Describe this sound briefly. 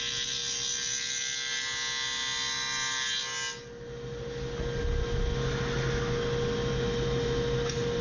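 Table saw running with a steady hum as a plywood panel is pushed through the blade on a sliding table, the cut adding a loud rushing noise.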